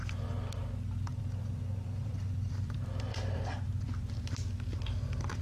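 A steady low hum with a few faint clicks and rustles scattered through it, like small movements close to the microphone.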